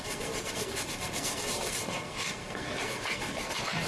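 Abrasive sanding block rubbed gently back and forth over a black plastic fuse box cover, scuffing (keying) the smooth surface for primer. Faint, quick scratchy strokes, with a couple of louder ones near the end.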